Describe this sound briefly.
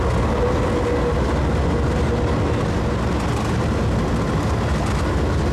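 CSX freight train rolling slowly past at close range: diesel locomotive rumbling.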